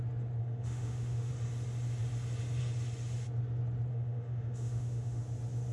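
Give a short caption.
Steady low hum of a spray booth's exhaust fan.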